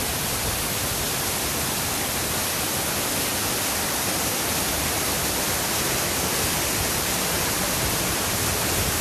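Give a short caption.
Waterfall rushing steadily, white water cascading close by over rocks.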